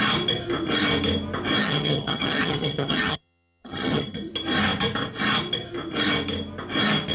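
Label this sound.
file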